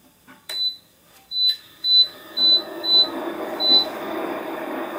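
Induction cooktop being switched on: a click, then about six short, identical high beeps from its touch controls over the next three seconds, and its cooling fan starting up with a steady whir about one and a half seconds in.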